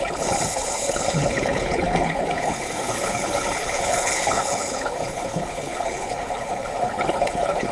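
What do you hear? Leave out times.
Scuba diver breathing through a regulator underwater.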